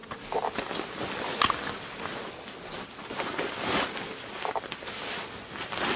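Fabric rustling in uneven swells as a down comforter is pushed and pulled into a duvet cover.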